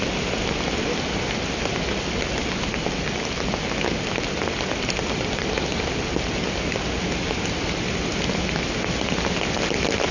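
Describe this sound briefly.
Rain falling on a surface: a steady patter of drops.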